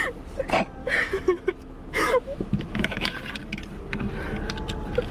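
A girl crying: short, breathy sobbing gasps and sniffs, followed about two and a half seconds in by a few light clicks and the rustle of clothing as she handles something.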